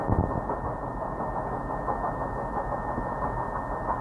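A steam train moving away gives a steady, distant rumble. A couple of sharp knocks come about a third of a second in.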